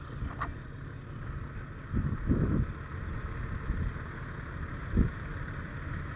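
A fire engine's motor running steadily while a hose line is laid out, with a few low thumps partway through.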